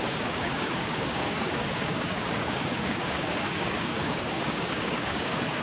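Steady rush of a fast mountain stream tumbling over rocks.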